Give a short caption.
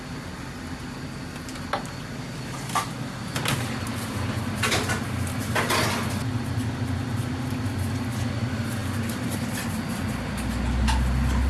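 Restaurant kitchen sounds: a steady low hum of equipment under scattered clatter of dishes, pans and utensils, with water running at a sink.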